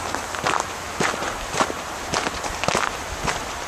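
Footsteps on a gravel path at a steady walking pace, about two steps a second.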